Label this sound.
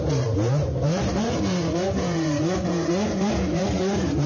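car engine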